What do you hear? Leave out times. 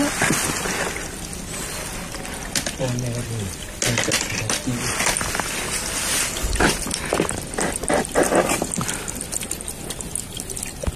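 A hiker's footsteps on a rocky mountain trail: irregular scuffs, crunches and knocks of boots on stone, with rustling.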